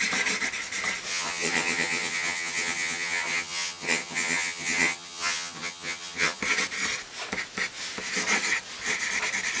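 Tombow Mono 100 B-grade graphite pencil writing cursive on paper: a soft scratching of pencil strokes, broken by short pauses between strokes and letters.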